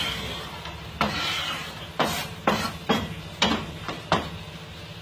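Kitchen knife scraping chopped tomato, cucumber and parsley across a plastic cutting board into a plate, with about six sharp knocks of knife and plate against the board, over a steady low hum.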